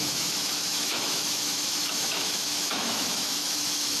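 Aluminium coil-processing machinery running, with a steady loud noise over a low steady hum and a few light knocks about one, two and three seconds in.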